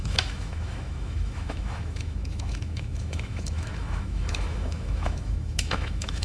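Low steady hum of a quiet enclosed room, with scattered faint clicks and rustles of people shifting and handling small objects.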